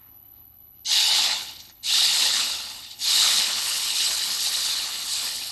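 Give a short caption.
Water poured onto a hot stainless steel supercharger pulley, hissing and sizzling as it boils off into steam.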